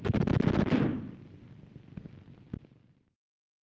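Thompson submachine gun (Tommy gun) firing a short burst of about ten rapid shots in under a second. A single sharp crack follows about two seconds later, and the sound cuts off suddenly soon after.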